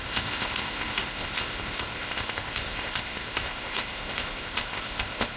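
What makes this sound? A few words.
clock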